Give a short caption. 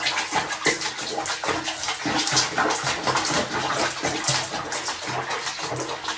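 Water sloshing and bubbling in a small basin around a cat being bathed, a continuous crackly splashing.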